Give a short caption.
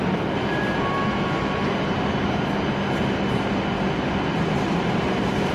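Steady hum of W7-series Shinkansen trains standing at the platform.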